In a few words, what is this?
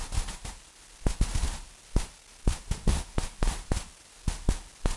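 taps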